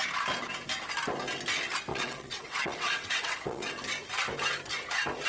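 Shaman's drum beaten in a steady rhythm, a little more than one stroke a second, with continuous metallic jingling and clinking.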